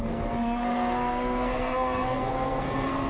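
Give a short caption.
Honda S2000 race car's four-cylinder engine at racing speed, heard from inside the cockpit.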